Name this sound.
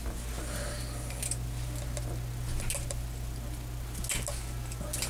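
handling noise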